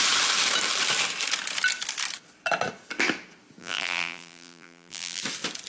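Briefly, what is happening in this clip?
Thin plastic bag and baking paper crinkling and rustling as small baked cakes are packed into the bag by hand, in long stretches broken by short pauses.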